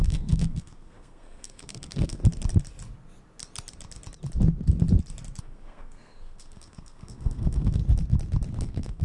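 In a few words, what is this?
hair clippers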